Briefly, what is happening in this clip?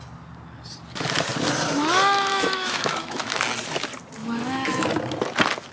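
Cardboard shipping box being torn and pulled open by hand.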